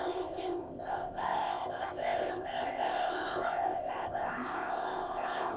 festa e reza do povo kalunga